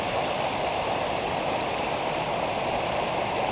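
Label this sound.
stream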